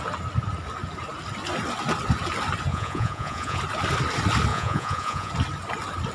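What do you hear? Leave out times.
Seawater lapping and sloshing against a concrete seawall, with a thin steady high whine running underneath.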